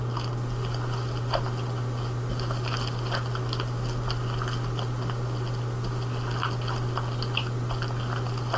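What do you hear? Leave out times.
Green slime being kneaded and folded by hand, giving scattered small clicks and crackly pops over a steady low hum.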